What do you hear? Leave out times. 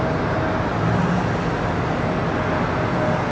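Motor engine noise over a steady low city hum.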